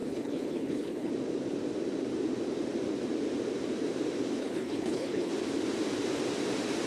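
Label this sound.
gull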